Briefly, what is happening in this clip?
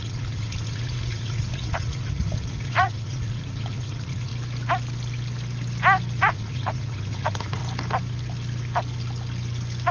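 A steady trickle like running water, under about a dozen short, high chirps that each fall in pitch.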